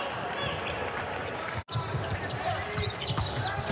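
Basketball game sounds from the court: a ball dribbled on a hardwood floor, with voices from the court, in a near-empty arena. The sound drops out for an instant just under two seconds in.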